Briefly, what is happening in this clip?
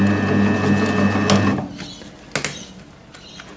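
Optimum mill-drill spindle motor running at low speed while power-tapping with a spiral tap, with a low hum and fast, even ticking.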